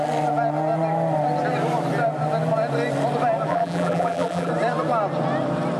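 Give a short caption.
Engines of several stock-class autocross cars racing on a dirt track, overlapping and revving up and down as they accelerate and lift for the corners.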